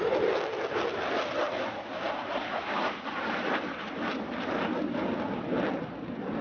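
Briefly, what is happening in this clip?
Lockheed Martin F-16C fighter jet engine, loud and crackling, as the jet climbs away steeply overhead.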